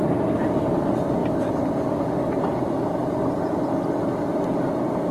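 Steady outdoor background noise, even and unbroken, with no distinct events.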